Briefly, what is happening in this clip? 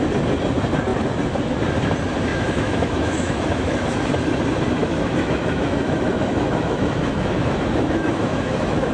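Freight train cars rolling past at speed, with a loud, steady noise of steel wheels running on the rails.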